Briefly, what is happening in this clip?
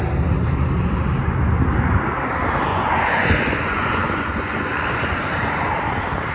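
Freight train passing.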